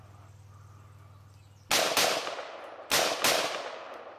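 Four shots from a .45-calibre pistol, in two quick pairs starting about two seconds in, each shot trailing off in a short echo.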